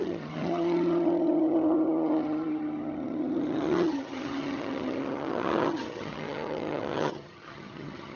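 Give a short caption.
Race cars passing one after another at full throttle, their high engine notes gliding in pitch.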